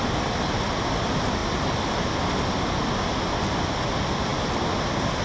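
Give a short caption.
Steady rush of a white-water glacial meltwater river tumbling over rocks.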